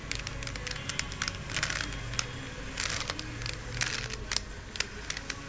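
Plastic Rubik's cube being twisted by hand: a run of quick, irregular clicks and rattles as its layers turn.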